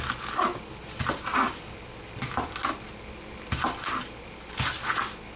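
Chef's knife slicing a sausage into rounds on a cutting board, each cut ending in a sharp knock of the blade on the board, about a dozen at an uneven pace of one or two a second.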